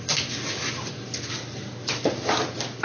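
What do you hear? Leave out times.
Tarot cards being picked up and gathered off a cloth-covered table: soft sliding and rubbing with a few light taps.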